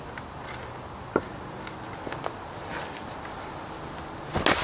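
A hatchet striking a log on a wooden chopping block: a light knock about a second in, then one sharp, loud chop near the end.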